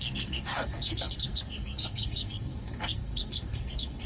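Serama bantam chickens in a coop giving a rapid string of short, high peeps, several a second, with a couple of brief knocks in between.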